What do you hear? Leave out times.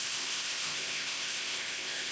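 N scale model trains running on Kato Unitrack: a steady hissing whir with a faint steady hum under it, swelling and fading several times.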